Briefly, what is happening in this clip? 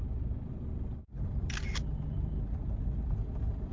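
Low, steady rumble of a moving vehicle, with wind on the microphone.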